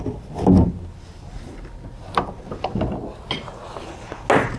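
Scattered clicks and light knocks of a bungee cord and its hook being handled against the H-Crate frame, with a soft knock about half a second in and a sharper click near the end.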